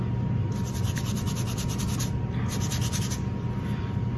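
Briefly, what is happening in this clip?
Bristle brush scrubbing faintly on a textured canvas in several spells.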